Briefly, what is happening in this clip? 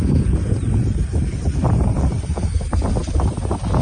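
Roosters crowing several times, over a steady low rumble.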